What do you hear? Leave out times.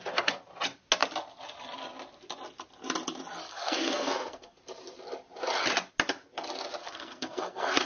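Tech Deck fingerboard rolling and clacking on hollow plastic skatepark ramps during tricks: stretches of wheel-rolling noise broken by many sharp clacks as the board's wheels and deck hit the plastic.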